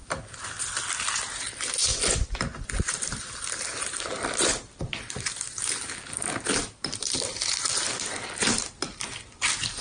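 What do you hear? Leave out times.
Hands pressing, stretching and folding slime loaded with foam beads, glitter and sprinkles, making crackling, crunching handling sounds.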